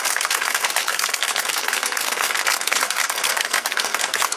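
A large crowd clapping continuously, many hands at once.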